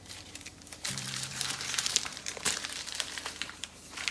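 Plastic ice-cube bags filled with red currant juice crinkling as gloved hands pick them up and handle them, a dense run of crackles that grows louder from about half a second in.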